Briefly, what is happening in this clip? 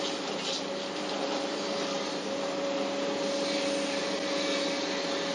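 Hitachi 850 excavator's engine and hydraulics running steadily under work, heard from inside the cab, with a steady whine over the engine noise.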